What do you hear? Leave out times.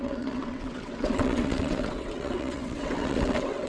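Mountain bike rolling along dirt singletrack. Tyre and trail rumble mixes with wind buffeting the on-bike camera's microphone, under a steady buzzing hum that drops out briefly a few times.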